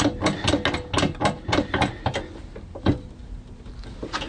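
Rapid clicking from the shop press being worked, about four clicks a second for three seconds, then a single click near three seconds in.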